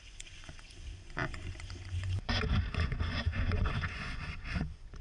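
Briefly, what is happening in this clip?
A rider sliding downhill over snow: edges scraping and hissing across the snow with scattered clicks and knocks, over a steady wind rumble on the camera microphone.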